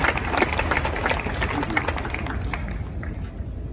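Stadium crowd applauding a won point in a tennis match: many hands clapping, thinning out and dying away about three seconds in.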